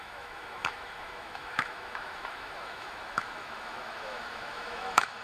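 Beach volleyball struck by hand again and again during a rally: about five sharp slaps spaced a second or more apart, the loudest near the end, over a steady outdoor hiss.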